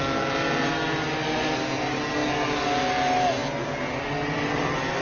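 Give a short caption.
A pack of modified 50cc racing scooters at high revs, many small engines buzzing over one another, their pitches rising and falling as the riders accelerate and ease off through the corner.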